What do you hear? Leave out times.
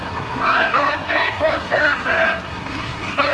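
Loud, excited voice calling out in bursts over a steady drone of dirt-track modified race car engines.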